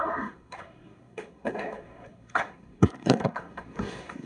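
Tech Deck fingerboard clicking and clacking against a plastic ramp and tile floor: a run of sharp knocks as the board is flicked, flipped and lands, with the loudest cluster about three seconds in.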